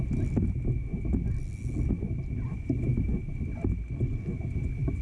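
Choppy water slapping and sloshing against a fishing kayak's hull, with a dense low rumble and irregular knocks. A thin, steady high whine runs underneath.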